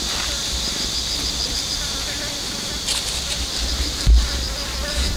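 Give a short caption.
Insects trilling in the grass: a steady high-pitched chorus with a rapid even pulsing.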